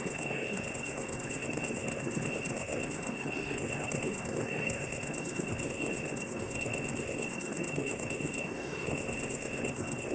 Prés de la Molière, Saint-Jean-du-Gard, France - Quiet Night in the Cevennes National Park - part 1
Quiet night and crickets at Saint Jean du Gard in the Cevennes National Park.
Set Up: Tascam DR100MK3/ Lom Usi Pro mics in ORTF.
France métropolitaine, France, 15 July 2020